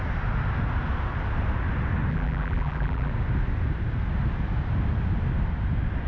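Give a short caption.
Car driving on a road.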